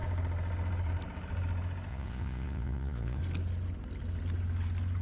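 A small boat's outboard motor runs at low speed with a steady low hum, along with a few light knocks and splashes of water against the hull.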